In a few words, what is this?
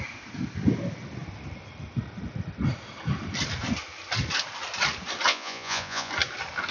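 plastic bag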